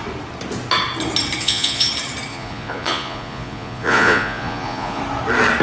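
Xóc đĩa tokens rattling and clinking inside a porcelain bowl shaken upside down on a porcelain plate, followed by a single knock as the bowl and plate are set down. About four seconds in comes a short buzz from the device's vibrating signaller, which signals an odd result.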